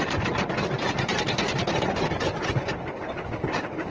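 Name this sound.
power drill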